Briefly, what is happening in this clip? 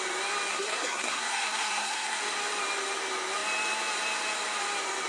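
Countertop blender running at speed, its motor whining steadily as it blends a thick shake.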